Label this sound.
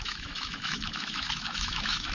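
water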